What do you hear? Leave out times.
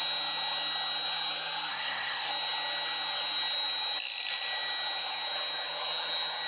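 Router spindle on a CNC router running at high speed, a steady high whine, as a small carbide end mill takes the last of a pocket in mild steel.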